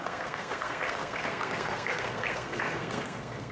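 Audience applauding, thinning out toward the end.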